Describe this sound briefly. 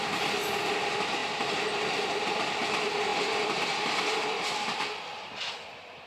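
Amtrak Sunset Limited passenger train approaching and running past over the railroad bridge.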